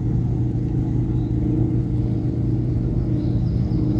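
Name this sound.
motor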